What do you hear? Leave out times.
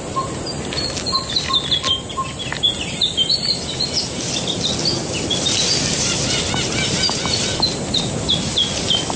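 Forest birds chirping and calling over a steady natural background.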